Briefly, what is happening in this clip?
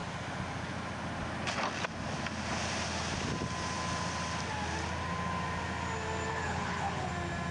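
Cat C27 V12 diesel engine of a Sennebogen 6140E HD dragline crane running steadily under load, with a wavering whine over the engine drone.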